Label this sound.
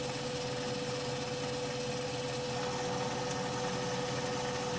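lathe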